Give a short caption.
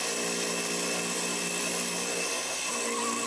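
Milling machine spindle running while a thin end mill, fed down by the quill, cuts into an aluminum block, with a wavering whine that rises in pitch during three passes.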